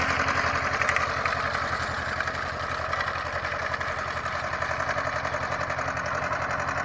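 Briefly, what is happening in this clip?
Renault tractor engine running under load as it drives a Someca sickle-bar mower, the cutter bar clattering over the engine.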